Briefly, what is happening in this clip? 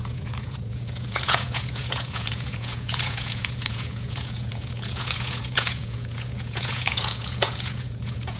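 Blue glitter slime being squeezed, folded and stretched by hand, giving irregular sticky crackles and pops, a few of them louder, over a steady low hum.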